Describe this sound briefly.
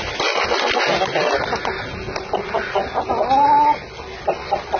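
Game fowl clucking.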